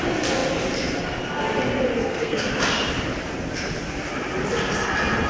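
Crinkling and rustling of shredded plastic snack wrappers being grabbed by the handful and pushed into a cloth pillow casing, with a few sharper crackles. Faint voices in the background.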